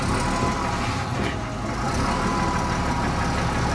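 A double-decker bus's diesel engine running steadily as the bus moves slowly past at close range.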